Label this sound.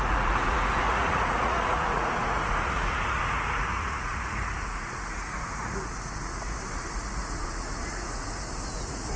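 jet airliner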